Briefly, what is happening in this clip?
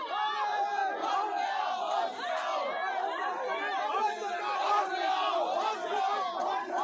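A crowd of protesters shouting over one another in a loud, continuous clamour of overlapping voices as they jostle with police.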